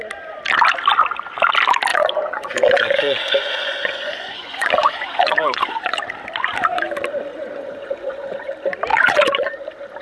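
Water sloshing and gurgling around a camera held just under the surface, with muffled voices from above the water coming in short bursts. A steady hum runs under the second half.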